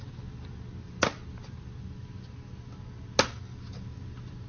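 Plastic clips of a car instrument cluster housing snapping loose as the housing is pried apart: two sharp clicks about two seconds apart, with a few fainter ticks, over a steady low hum.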